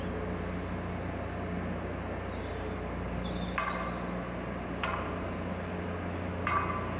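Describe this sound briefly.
Distant train approaching on the line, heard as a steady engine drone with a humming tone.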